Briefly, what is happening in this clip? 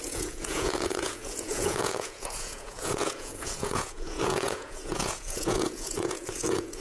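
Close-up crunching and chewing as a hard, crystalline white sweet food is bitten into piece by piece.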